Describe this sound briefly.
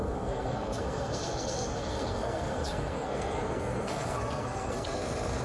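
A steady low background rumble, with faint, short high-pitched chirps and clicks scattered over it.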